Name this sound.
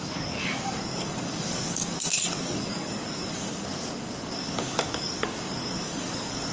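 scissors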